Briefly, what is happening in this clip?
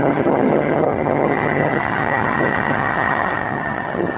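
Jet engines of a Boeing 747-400 rolling out after landing.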